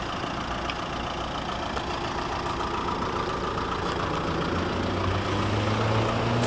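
A vehicle engine running steadily, growing louder and rising slightly in pitch over the last two seconds, with one sharp click near the end.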